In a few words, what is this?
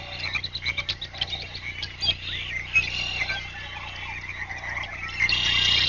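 frog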